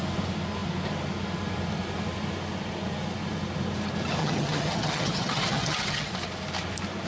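Diesel engine of a John Deere tracked excavator running steadily. About halfway through comes a couple of seconds of cracking and clattering as the bucket tears boards and debris from a house.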